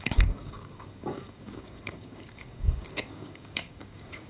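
Close-up eating sounds of flaky puff pastry. A crisp bite comes about half a second in, followed by chewing with scattered light crackles of the pastry layers.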